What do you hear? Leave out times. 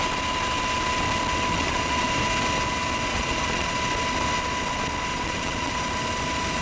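Cabin noise of a military helicopter in flight: a steady engine and rotor rumble with a constant high whine over it.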